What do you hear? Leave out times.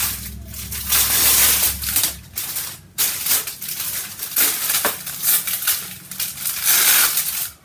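Plastic bags and wrapping crinkling and rustling as items are handled and pulled out of a cardboard shipping box, in several bursts.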